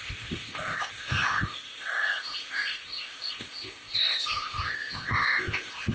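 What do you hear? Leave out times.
Hands kneading wet flour dough in a stainless steel bowl: irregular soft squelches and dull knocks against the bowl.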